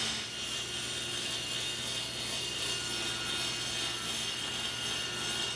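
Table saw running steadily as a strip of half-inch Baltic birch plywood is fed along the fence, the blade taking a light trim of about a 64th of an inch off its edge.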